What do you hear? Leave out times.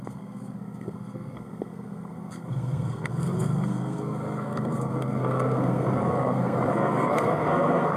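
O gauge model train running on garden-railway track, pushed by an Ixion Hudswell Clarke locomotive.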